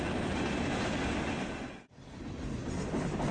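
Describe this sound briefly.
Freight train passing close by.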